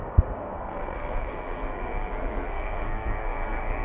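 Steady rushing noise of wind buffeting the microphone over a flowing river, with one short low thump about half a second in.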